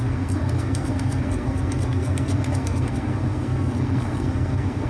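Steady low hum, with faint soft clicks and ticks scattered through the first three seconds or so from hands shaping raw chicken mince.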